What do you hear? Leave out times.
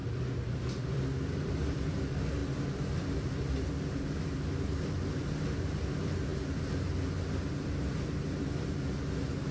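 Bodymax AB5.9 dual-action air bike's fan flywheel spinning fast under an all-out sprint: a loud, steady whirring drone from the fan blades.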